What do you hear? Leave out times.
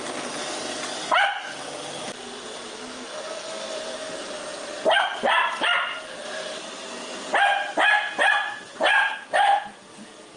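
Lhasa Apso puppy barking in high, sharp yaps.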